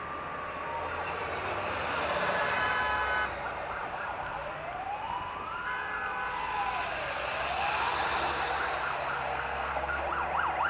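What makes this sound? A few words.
siren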